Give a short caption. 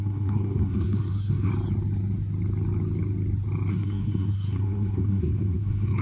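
Domestic cat purring steadily, a low continuous rumble that swells and eases in a regular rhythm with its breathing.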